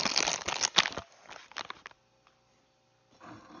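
Close-up crinkling and rubbing handling noise, loud for about the first second, then mostly quiet with a few faint clicks and a soft rustle near the end.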